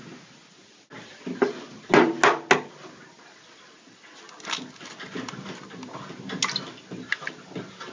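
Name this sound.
food preparation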